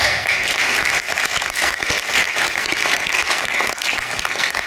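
Audience applauding: many hands clapping that start suddenly and thin out near the end.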